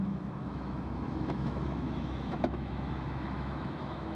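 A motor vehicle's engine running, a steady low rumble, with a single sharp click about two and a half seconds in.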